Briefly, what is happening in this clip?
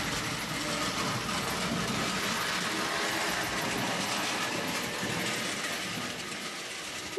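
Model railway locomotive running around the layout and pulling its wagons, the small motor and wheels rattling over the track, growing louder and softer in waves as the train passes near and away.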